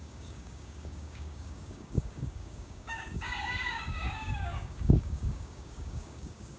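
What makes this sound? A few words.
rooster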